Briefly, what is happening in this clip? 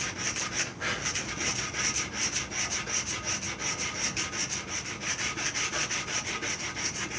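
Quick back-and-forth hand abrading of a carved wooden woodcock head held in a vise.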